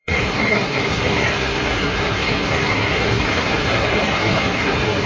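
Reignmac RMS400 multi-rip saw running: a steady mechanical noise with an even, high whine. It cuts in abruptly just after the start.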